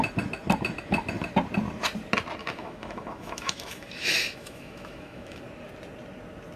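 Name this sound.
scraper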